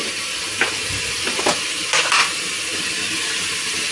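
Panelada (beef tripe and offal) frying with onion and garlic in lard in a pot, a steady sizzle. A few sharp knocks of a utensil against the pot come through it, the loudest a little after two seconds in.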